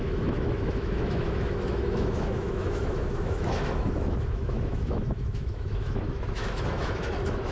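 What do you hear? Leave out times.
Motor vehicle driving, a steady low rumble of engine and road noise with a constant drone.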